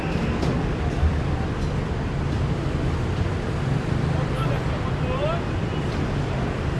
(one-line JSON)
{"title": "Tehran, Unnamed Road،استان تهران، تهران، منطقه ۶،، Iran - Going around 7 Tir square", "date": "2015-11-07 11:40:00", "latitude": "35.72", "longitude": "51.43", "altitude": "1232", "timezone": "Asia/Tehran"}